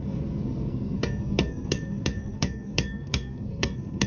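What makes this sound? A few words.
anvil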